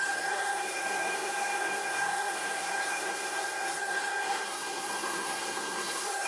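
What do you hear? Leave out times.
CNC milling machine cutting metal with an end mill: a steady high-pitched whine over a constant hiss.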